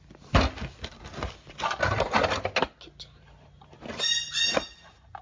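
Camera and toy handling noise: a sharp knock, a stretch of rustling, then a short high-pitched squeak ending in a click near the end.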